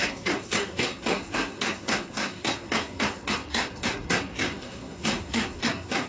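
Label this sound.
hammer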